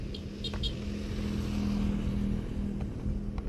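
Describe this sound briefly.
A motor vehicle passing a moving bicycle.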